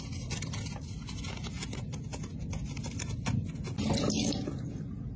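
Brush scrubbing a soapy plastic makeup palette in quick scratchy strokes, then a short gush of tap water splashing onto it about four seconds in.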